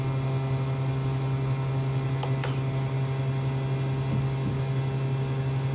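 Steady low electrical hum, with two quick clicks of a laptop touchpad button about two and a half seconds in.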